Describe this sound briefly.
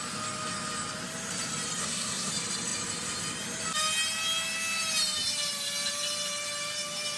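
Die grinder running steadily as it grinds metal inside a Massey Ferguson tractor's differential housing, giving a continuous high whine over a rough grinding noise.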